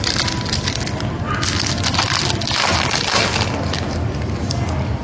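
Foil booster-pack wrapper crinkling as it is torn open by hand. It comes as a run of rustles that is loudest between about two and three and a half seconds in, then dies down.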